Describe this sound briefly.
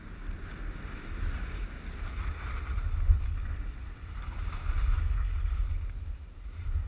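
Wind buffeting the microphone of a camera carried down a ski slope, a low uneven rumble that swells and fades, with the hiss of skis sliding on snow beneath it.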